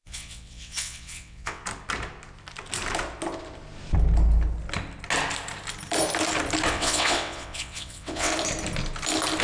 Sound effects > Objects / House appliances
House Keys
Opening and closing a door of my apartment with my keys.
close, closing, door, door-close, door-open, foley, house-keys, key-jingling, key-rattle, keys, latch, lock, locking, metal-click, open, opening, shut, turning-key, unlock, unlocking